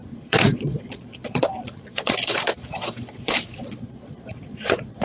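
Plastic shrink-wrap crinkling and tearing as it is stripped off a Topps Five Star trading-card box, with sharp clicks and knocks from the box being handled, the loudest under half a second in.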